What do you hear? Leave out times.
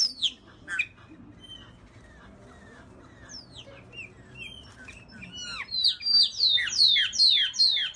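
A black icterid blackbird.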